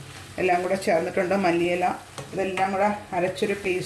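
A woman speaking, with a faint sizzle of green beans and chana dal being stirred with a spatula in a frying pan beneath her voice.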